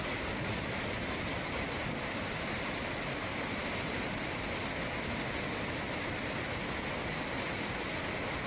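A river in flood rushing and churning in a steady, unbroken torrent of brown water.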